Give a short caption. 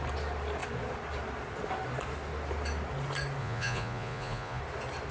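Eating sounds while a meal of fried calamares is being eaten.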